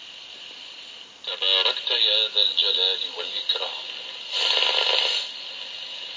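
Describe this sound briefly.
Arabic religious speech from a shortwave AM broadcast station, heard through a home-built shortwave receiver with its IF filter on the broad setting.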